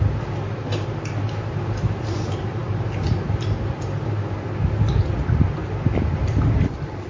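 Eating by hand: short wet mouth clicks and smacks as fingers are licked, with light scrapes of fingers on china plates, scattered irregularly over a steady low hum that drops away about six and a half seconds in.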